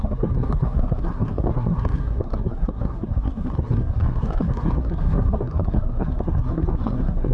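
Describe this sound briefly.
Small scooter riding steadily under way: its engine runs beneath wind rushing over the microphone.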